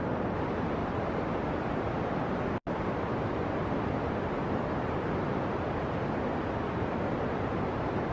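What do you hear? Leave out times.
Steady, even rushing noise that does not change.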